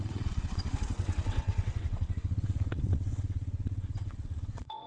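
Small scooter engine running at low speed as it rides across a wooden-plank suspension bridge. It grows louder as it passes close by, with a few sharp knocks from the deck planks. The engine sound cuts off abruptly about four and a half seconds in.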